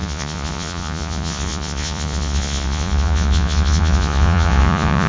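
Watercolour brush bristles dabbing and scratching on textured paper: a quick run of light, scratchy taps while tree foliage is stippled in, over a low steady hum.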